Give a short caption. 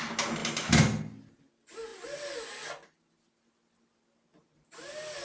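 Cordless drill/driver running in four short bursts, driving screws into melamine board. The motor's pitch rises and falls within the later bursts.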